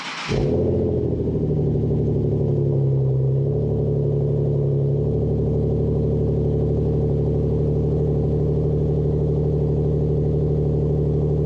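Nissan 370Z Nismo's 3.7-litre V6 cold-started through an AAM Resonated Short Tails axle-back exhaust. The starter cranks for under a second, the engine catches with a loud flare, then wavers and settles into a steady idle about four and a half seconds in.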